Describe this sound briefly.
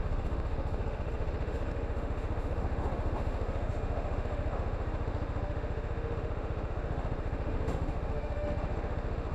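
BMW G310GS motorcycle's single-cylinder engine running steadily as the bike is ridden along a sandy dirt track.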